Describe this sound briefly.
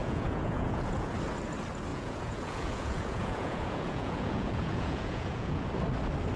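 Ocean swell surging and washing against a rock ledge, with wind buffeting the microphone.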